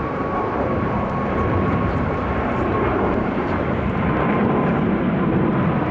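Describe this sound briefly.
Jet airliner's engines running loud as it passes close by, a steady wide noise with a thin whine that slowly falls in pitch.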